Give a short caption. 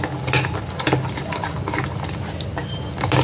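A metal spoon stirring thick moong dal and semolina batter in a glass bowl, with a few sharp clicks where it knocks the glass.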